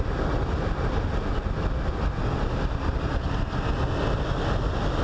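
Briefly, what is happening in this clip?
Steady wind rush and road noise from a vehicle driving along a sealed road at speed, with wind buffeting the camera's microphone.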